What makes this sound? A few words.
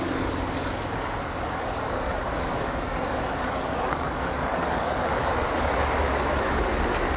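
road traffic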